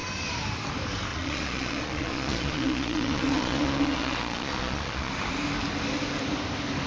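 McLaren 720S twin-turbo V8 idling with a steady low hum. A single sharp thud a little under two and a half seconds in matches the dihedral door being shut.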